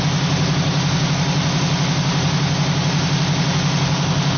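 1965 Ford Mustang's engine idling steadily with an even, rapid pulse and no revving.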